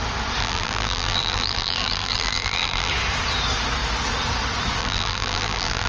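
Steady outdoor insect buzz with scattered bird calls: a quick run of chirps about one and a half seconds in, then single short calls.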